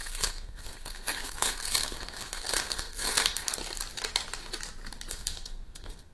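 Paper sleeves of After Eight mints crinkling as they are handled and the thin mints are slid out: a steady run of dry crackles that thins out near the end.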